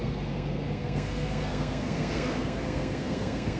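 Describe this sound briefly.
Volvo B12BLEA articulated bus under way, its engine running and its pitch rising and falling a few times.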